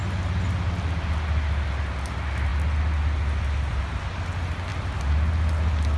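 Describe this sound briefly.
Car traffic in a wet parking lot.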